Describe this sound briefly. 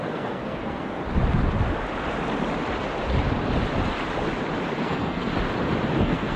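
River water rushing and splashing around a kayak running riffles, with wind buffeting the microphone in irregular low gusts.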